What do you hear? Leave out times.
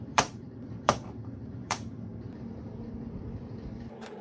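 Steel rocker arms set down one by one on a steel workbench.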